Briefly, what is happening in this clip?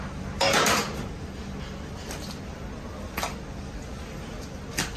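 Handling sounds as a large sheet of dough is flipped and folded over a heap of raw octopus on a plastic worktable.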